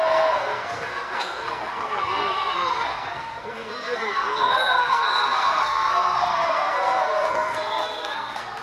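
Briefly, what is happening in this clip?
Indoor volleyball play in a large hall: the ball being hit and bouncing on the court amid many overlapping voices of players and spectators, with brief high tones now and then.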